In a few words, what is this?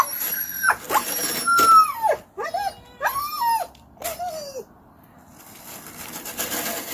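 snow shovel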